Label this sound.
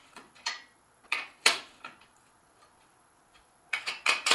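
ratchet wrench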